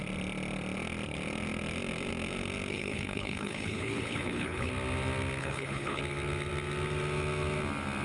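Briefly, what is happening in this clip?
Dirt kart engine heard onboard while racing, its pitch repeatedly dropping as the driver lifts for a corner and climbing again as the throttle is opened.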